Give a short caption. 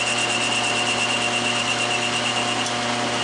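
12-inch Atlas/Craftsman metal lathe running with the power feed engaged while a boring bar cuts an internal taper in the spinning work.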